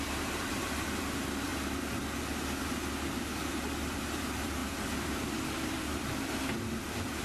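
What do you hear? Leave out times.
Komatsu PC130F excavator's diesel engine running steadily with its hydraulic drone as it tracks through shallow river water, over the rush of water pouring down a weir.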